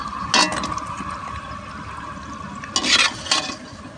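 A metal spatula clinks against an aluminium karahi as fried singaras are lifted out of the oil, with a sharp clink about half a second in and two more around three seconds in, over a faint sizzle of the hot frying oil.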